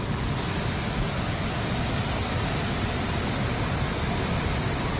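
Loud, steady rush of a flooded mountain river in spate: a dense, unbroken wash of fast-flowing muddy water.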